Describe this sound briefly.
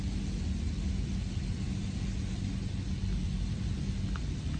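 Supercar engines (Lamborghini Huracán, Audi R8, Mercedes-AMG GT) running at low speed as the cars roll past one after another, giving a deep, steady engine drone.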